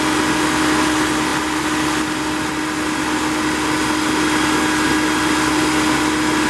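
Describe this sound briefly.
Yanmar 3TNV84T three-cylinder turbo diesel engine of a John Deere 7500 E-Cut mower running steadily at a constant speed, with a steady hum over the engine note.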